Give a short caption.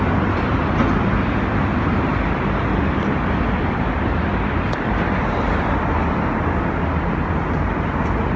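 Steady road traffic noise with a constant low rumble.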